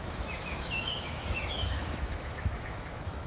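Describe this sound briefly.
Nature ambience: a steady rushing background noise with a low rumble.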